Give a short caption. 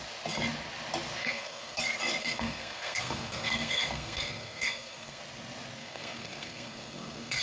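Instant noodles with shredded cabbage and carrot sizzling in a hot steel pan as they are stir-fried, with frequent clicks and scrapes of the utensil against the pan.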